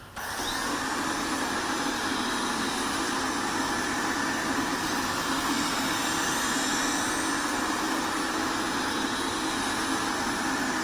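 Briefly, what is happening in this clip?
Xiaomi Mi Robot Vacuum Mop Pro robot vacuum running steadily while returning to its charging dock.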